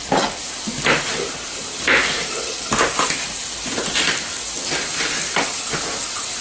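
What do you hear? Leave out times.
Kitchen knife chopping a red bell pepper on a cutting board.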